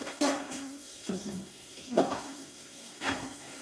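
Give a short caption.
Kitchen clatter.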